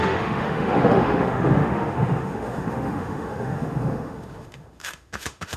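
Thunder rumble with rain, fading away over about five seconds. Near the end come a few sharp clicks of tarot cards being handled.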